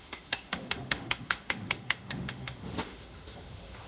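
Knife blade tapping the crisp, hard-roasted skin of a whole roast pig (babi guling) in quick, even knocks about five a second, which shows how crunchy the skin is. The knocks stop suddenly about three seconds in.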